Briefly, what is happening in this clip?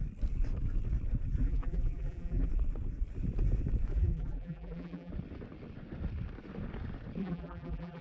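Wind buffeting the microphone of a mountain bike's action camera during a fast descent, over the rumble of knobby tyres on dirt and rock and the clatter of the bike.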